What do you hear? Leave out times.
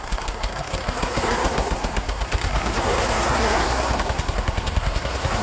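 Tractor engine sound, a fast, steady chugging pulse from the toy tractor as it pulls the chained pickup. It grows louder.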